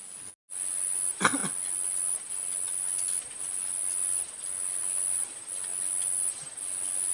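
An insect trilling in a high, steady buzz, broken into pulses about a second long with short gaps between them. A brief loud thump about one and a half seconds in.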